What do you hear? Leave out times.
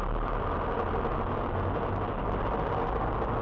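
Car driving at a steady speed, heard from inside the cabin through a dashcam's built-in microphone: continuous engine and road noise.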